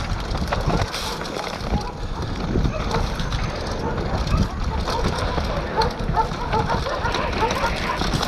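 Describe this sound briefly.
Mountain bike ridden fast down a rough dirt singletrack: a constant clatter of knocks and rattles from the bike over the bumps, over a low wind rumble on the camera's microphone.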